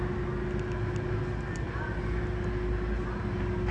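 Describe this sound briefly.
Steady low hum of a large room's background machinery, with one constant mid-pitched tone and a few faint clicks.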